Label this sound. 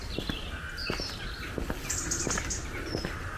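footsteps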